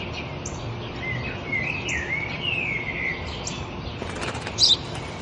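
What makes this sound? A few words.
sparrow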